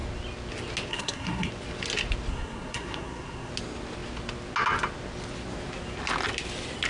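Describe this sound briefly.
Scattered light clicks and rattles of a trailer wiring harness and its plastic retaining clips being handled and pushed into holes in a Jeep's steel frame.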